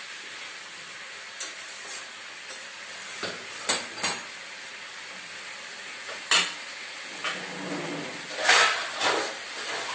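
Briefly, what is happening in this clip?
Raw jackfruit pieces in spice paste sizzling steadily in a steel pan, with a metal spatula stirring and scraping against the pan now and then.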